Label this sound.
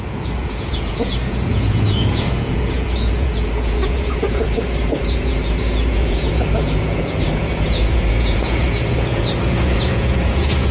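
rooster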